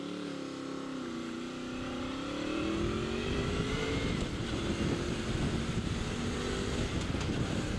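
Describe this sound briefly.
Motorcycle engine ticking over.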